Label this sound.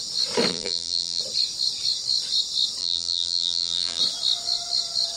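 insects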